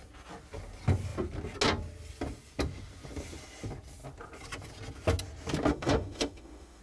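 Glass refrigerator shelf in a plastic frame being slid in and seated on its supports, knocking and clacking against the plastic liner: a string of sharp knocks, the loudest about one and a half seconds in, with a quick cluster near the end.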